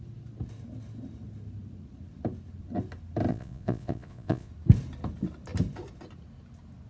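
Hand-lever bench shear cutting thin sheet metal: a run of about ten sharp snaps and clicks over three or four seconds as the blade works through the sheet, the loudest a little past the middle, over a low steady hum.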